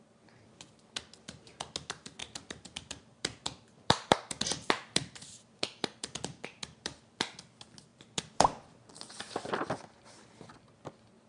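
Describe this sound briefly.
Sheets of paper being handled and folded by hand.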